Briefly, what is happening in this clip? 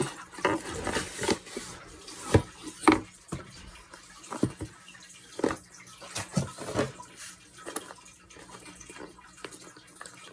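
Unboxing of Soundcore Life Q30 headphones: the packaging and the headphone carrying case are handled, giving scattered sharp clicks and taps with short stretches of rustling.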